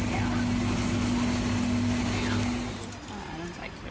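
Refrigerated drinks cooler humming steadily, with faint voices in the background; the hum stops suddenly about three seconds in.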